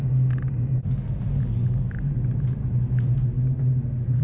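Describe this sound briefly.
Passenger train running, heard from inside the carriage: a loud, steady low rumble, with scattered clicks and brief high squeaks from the running gear.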